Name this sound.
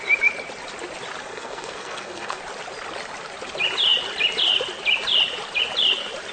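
bird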